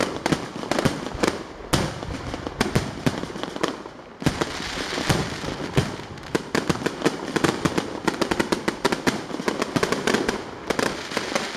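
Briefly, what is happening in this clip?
Aerial firework shells launching and bursting in rapid, overlapping succession, with dense crackling between the bangs.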